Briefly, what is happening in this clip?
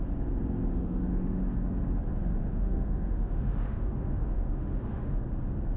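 Car engine running steadily: a continuous low drone whose note shifts a little in pitch now and then.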